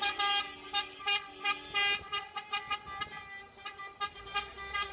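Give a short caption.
Celebratory car horns of a wedding convoy honking over and over: many short, rapid toots over held blasts.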